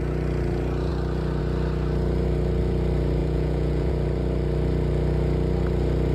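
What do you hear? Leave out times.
Honda FJ500 power weeder's single-cylinder four-stroke petrol engine running steadily at a constant speed, loud and close.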